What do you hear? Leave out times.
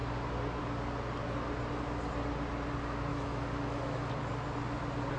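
Steady low mechanical hum of a train station hall.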